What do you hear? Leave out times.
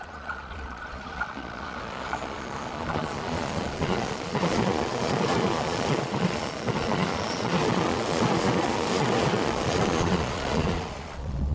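Electric trains passing at speed, wheels clattering over the rail joints.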